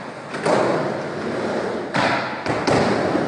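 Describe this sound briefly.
Skateboard wheels rolling over wooden skatepark ramps, close by.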